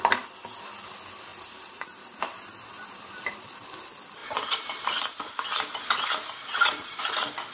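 Raw mutton pieces sizzling faintly in hot oil in an aluminium pressure cooker. From about four and a half seconds in, a metal spatula scrapes and clicks against the pot as the meat is stirred through the onions and spices.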